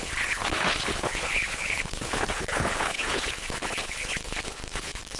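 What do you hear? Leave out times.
Spacecraft radio recording of plasma waves around Jupiter's moon Ganymede, played back as audio: dense crackling static made of many short noisy bursts over a steady low rumble.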